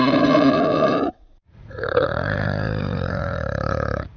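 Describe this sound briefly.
Boar giving two drawn-out, guttural grunting calls.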